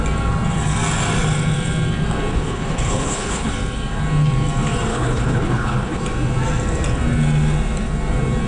Düsseldorf, Malkasten, media exhibition - düsseldorf, malkasten, media exhibition
at an media exhibition at düsseldorf malkasten building
soundmap nrw - social ambiences and topographic field recordings
Deutschland, European Union, 19 April 2010